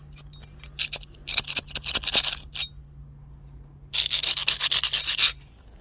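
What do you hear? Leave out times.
A wire brush and a metal scraper rasping acid-softened mortar off brick.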